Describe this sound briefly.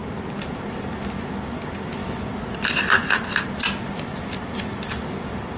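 A quick run of sharp clicks and crackles from adhesive tape being handled while seeds are taped onto a patient's palm.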